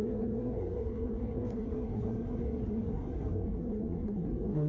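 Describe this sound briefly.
Stage 2 tuned 2013 Audi TT RS's turbocharged 2.5-litre five-cylinder engine accelerating hard at high speed, heard from inside the car.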